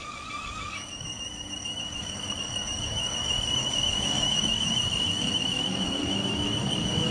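South West Trains Class 444 Desiro electric multiple unit passing at speed, its electric traction equipment giving a high steady whine that steps up in pitch about a second in. The sound grows louder as the train nears, with wheel rumble on the rails building as the carriages go by.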